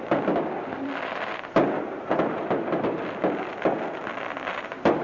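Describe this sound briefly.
Fireworks going off in quick succession.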